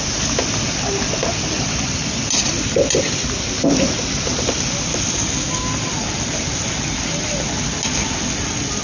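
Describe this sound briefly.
Beef and vegetables sizzling in oil in a metal wok: a steady hiss broken by scattered sharp pops and clicks, a few of them loud.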